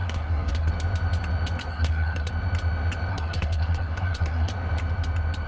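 Diesel-electric freight locomotive idling while standing: a steady low engine rumble with a steady high whine over it and a rapid, irregular ticking.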